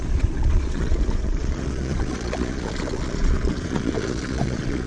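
Steady low rumble of wind on the microphone over flowing creek water, with a few faint clicks.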